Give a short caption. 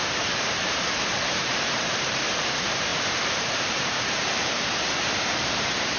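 Waterfall dropping through a hole in the rock into a cave pool: a steady, unbroken hissing rush of falling water.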